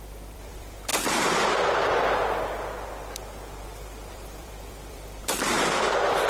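Two shots from a Rossi Circuit Judge revolver-action rifle in .44 Magnum, about four and a half seconds apart, each followed by a long echo that dies away over a second or two.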